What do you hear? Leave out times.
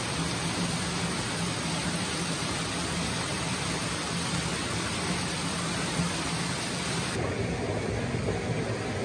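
Small waterfall cascading over rock ledges: a steady rushing of falling water.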